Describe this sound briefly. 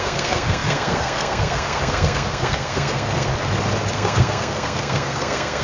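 Many swimmers doing front crawl in open water, a steady rushing and splashing of churned water.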